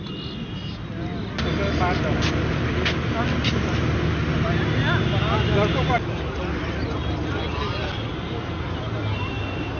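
Outdoor chatter of several people talking at once, with the steady hum of an engine running close by. The engine hum is strongest from about one and a half seconds in until about five and a half seconds in, then eases.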